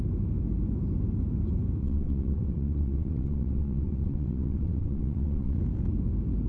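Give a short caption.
Steady low cabin rumble of a Boeing 737-800 jet airliner descending on approach, engine and airflow noise heard from a window seat inside the cabin.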